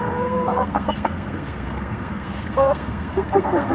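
Hens clucking and calling: one drawn-out call at the start, then short clucks scattered through, with a few quick falling notes near the end.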